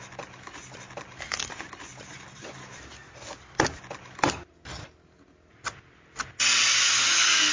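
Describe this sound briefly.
A few knocks and handling sounds.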